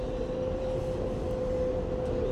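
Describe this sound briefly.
New York City Subway 7 train running at speed, heard from on board: a steady rumble of wheels on the track with a constant hum held at one pitch.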